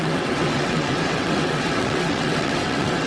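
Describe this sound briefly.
A steady, unchanging mechanical hum, like a fan or appliance running, broken by two sharp knocks.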